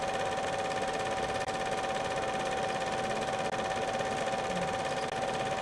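Film projector running steadily: a continuous mechanical whirr with a constant whine through it.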